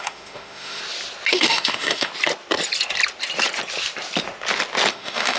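Handling noises as a stainless steel vacuum flask is closed: a sharp click a little under one and a half seconds in, then a run of lighter clicks and crinkles.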